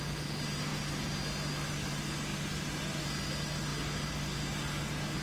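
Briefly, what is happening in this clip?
Diesel locomotive idling: a steady, unchanging engine hum with no rises or breaks.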